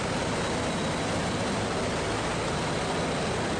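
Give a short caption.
The four Wright R-1820 Cyclone radial engines of a B-17 Flying Fortress drone steadily in flight, heard from inside the fuselage, with propeller and airflow noise.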